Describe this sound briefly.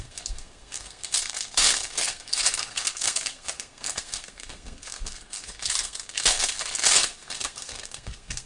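Foil trading-card pack wrappers being torn open and crinkled by hand: a run of sharp crackling rustles in loud clusters with short pauses between them.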